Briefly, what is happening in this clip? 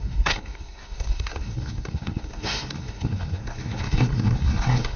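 Mountain bike rolling fast over a rough dirt trail.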